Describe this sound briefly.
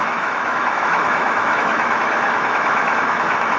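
Diesel engine of a concrete mixer running steadily with a fast, even chug.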